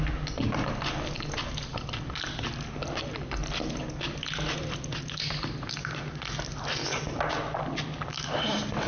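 Close-miked eating sounds: chewing with frequent irregular wet mouth clicks, over a steady low hum.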